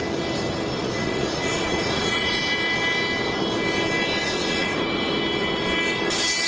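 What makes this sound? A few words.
aircraft turbine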